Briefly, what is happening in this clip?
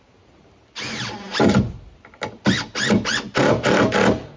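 Cordless drill driving a screw into wood in a run of short trigger bursts.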